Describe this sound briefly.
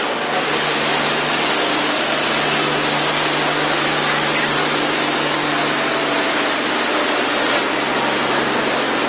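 Steady rush of water with a low engine drone underneath, as heard aboard a small boat running alongside a ship, with faint voices in the background.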